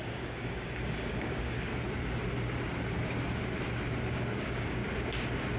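Steady low mechanical hum under an even rushing noise, with a faint click about five seconds in.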